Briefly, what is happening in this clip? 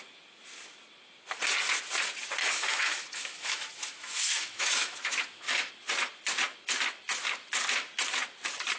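Sheets of printer paper crinkling and crackling as a cat treads on them and pushes into a printer's paper tray, in three long spells of rapid crackles with short pauses between.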